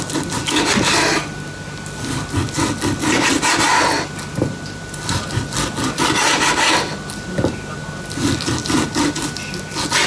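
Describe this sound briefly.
Kitchen knife slicing raw beef on a wooden cutting board.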